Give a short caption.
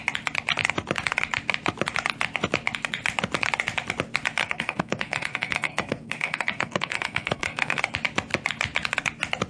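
Fast typing on a Bakeneko60 mechanical keyboard with lubed Akko CS Ocean Blue tactile switches.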